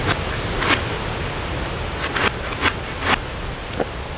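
A hammer knocking on a CRT television's casing and broken screen glass, about eight sharp knocks at irregular spacing over a steady hiss. The sound is played backwards, so some knocks swell up and stop sharply.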